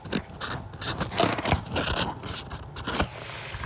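Handling noise from a phone held against clothing: rustling and scraping of a jacket rubbing the microphone, with scattered small clicks and knocks.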